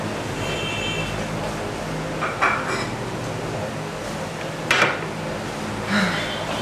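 Drinking glasses and a metal spoon and fork clinking against tableware: a brief glassy ring about half a second in, then a few sharp clinks, the loudest about four and a half seconds in, over a steady background hiss.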